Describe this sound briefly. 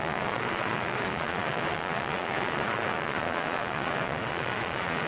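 Fireworks going off outside, heard as a loud, steady hiss that starts suddenly and holds at an even level, with no separate bangs.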